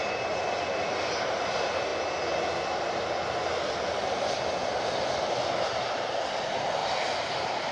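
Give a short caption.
Boeing 757 freighter's twin jet engines running at taxi power as it rolls by.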